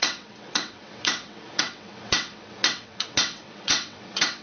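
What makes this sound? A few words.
hammer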